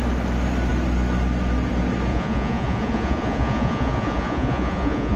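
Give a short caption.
Class 158 diesel multiple unit pulling away under power, its diesel engines running with a steady low drone and rumble that grows gradually louder as the train draws past.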